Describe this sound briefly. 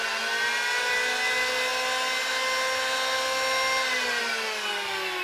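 Makita 580 W electric planer switched on.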